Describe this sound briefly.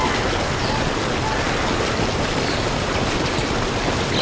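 Steady rush of a waterfall, with birds calling over it.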